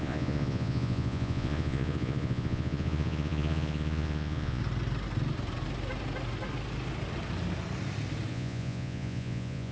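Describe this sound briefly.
Road traffic.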